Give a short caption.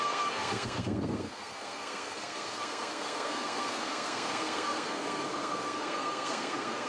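Steady factory machine noise with a sustained high whine.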